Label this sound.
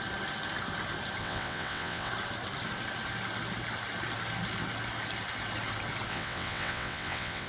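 water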